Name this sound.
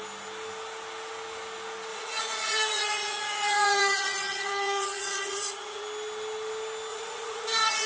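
rotary tool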